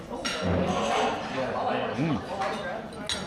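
Cutlery clinking on a breakfast plate, with one sharp clink near the end, and a man's appreciative "mm" while eating.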